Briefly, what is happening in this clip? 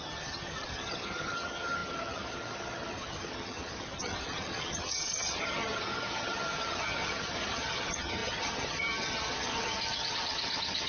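Birdsong over a steady background hiss.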